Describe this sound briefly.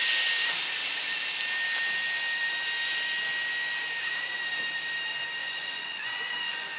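R class Hudson steam locomotive standing in steam: a steady high whistling tone runs under hissing steam.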